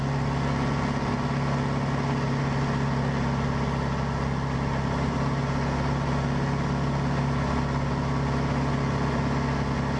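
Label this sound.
aircraft engine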